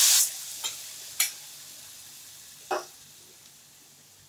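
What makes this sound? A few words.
sizzling pan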